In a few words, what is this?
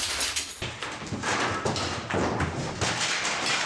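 falling boxes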